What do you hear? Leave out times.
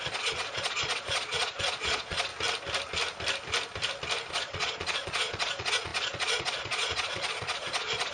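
1929 Lister A stationary engine running steadily on TVO, driving a power hacksaw, its exhaust beats coming as an even, rapid pulse.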